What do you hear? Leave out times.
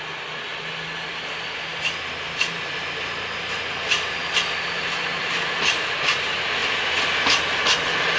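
Class 222 Meridian diesel multiple unit pulling away and passing close by, its underfloor diesel engines running and its wheels clicking over rail joints and points. It grows steadily louder, and the clicks come faster as it draws level.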